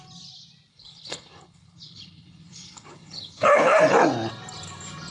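German shepherd puppy barking: a quick run of two or three barks about two-thirds of the way through, just under a second long.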